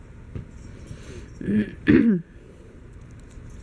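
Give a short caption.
Maine coon mix cat meowing.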